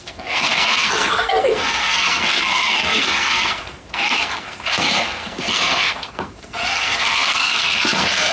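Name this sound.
RC car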